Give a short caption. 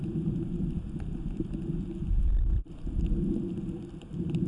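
Muffled, low rumbling water noise picked up by a camera submerged in a waterproof housing.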